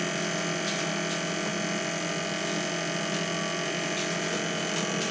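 The Power Smokeless Grill's built-in smoke-extraction fan running with a steady hum while the grill preheats.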